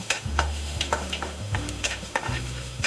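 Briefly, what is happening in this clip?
Wooden spatula stirring and scraping chopped onion and garlic around a nonstick wok, with frequent irregular clicks of the spatula against the pan over a light sizzle of the oil.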